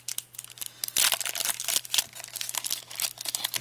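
Foil wrapper of a Pokémon Gym Challenge booster pack being torn open and crinkled by hand: a dense run of crackles, loudest just over a second in.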